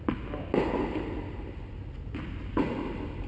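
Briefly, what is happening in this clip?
Tennis ball rally: sharp pops of racquets striking the ball and the ball bouncing on the court, each ringing on in the hall's echo.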